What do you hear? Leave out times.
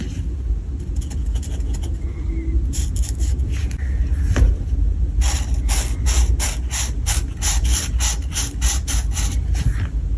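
Alcohol marker tip stroking back and forth on colouring-book paper.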